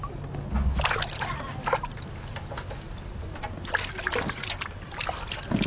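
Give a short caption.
Water sloshing and splashing in a metal pot as a cow head is scrubbed and turned by hand, in short irregular splashes.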